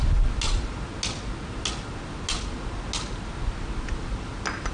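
Sharp clicks ticking at an even pace, about one every 0.6 seconds for the first three seconds, then two more near the end, over a steady low rumble.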